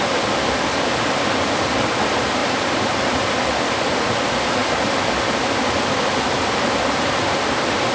五峰旗瀑布, 礁溪鄉Yilan County - waterfalls and rivers
Waterfalls and rivers
Zoom H2n MS+ XY